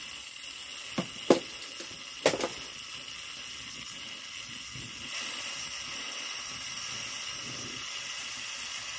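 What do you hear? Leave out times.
Coleman 400 liquid-fuel camp stove burner lit and hissing steadily.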